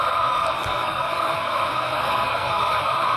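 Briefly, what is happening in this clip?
Steady, loud scraping hiss of a rider sliding down the snow of an indoor ski slope, heard through an action camera's housing.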